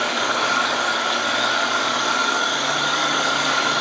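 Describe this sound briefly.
Countertop blender pureeing thick corn-and-potato soup.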